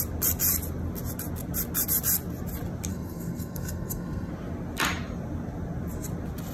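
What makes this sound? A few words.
nail file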